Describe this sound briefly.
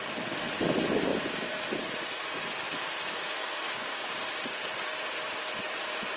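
Dodge Caravan transmission control relay being switched by feeding 12 V to its trigger wire by hand, since the transmission computer is sending no signal to it.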